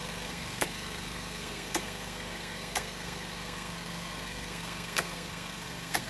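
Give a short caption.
Rocker switches on a generator transfer switch snapping over one at a time, about ten sharp clicks in all, as the house circuits are moved off generator power one by one. Under them a Champion inverter generator runs steadily.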